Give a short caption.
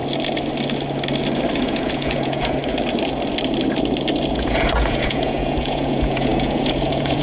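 Muffled underwater noise heard through a GoPro's waterproof housing: a steady wash of water sound with a low steady hum under it. A few sharp knocks break through.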